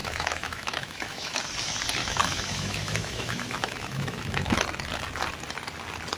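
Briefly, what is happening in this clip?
Rain falling on an umbrella overhead: many quick, irregular taps, with gusts of wind rumbling on the microphone now and then.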